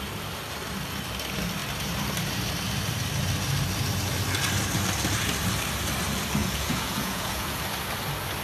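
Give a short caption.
OO gauge model trains, Gresley A4 locomotives hauling coaches, running on the layout's track: a steady rumble of motors and wheels on rail.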